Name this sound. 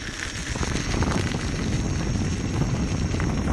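unicycle tyre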